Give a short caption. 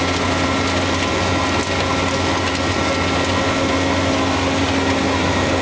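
Backers 3-mtal star screen running steadily: its Perkins diesel engine and driven screen and conveyors give a constant low hum, under a continuous rattle of compost and wood chips being screened and falling off the conveyors onto piles.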